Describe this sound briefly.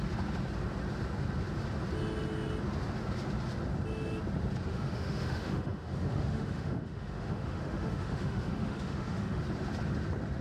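Steady tyre and wind noise inside a car cruising at high speed.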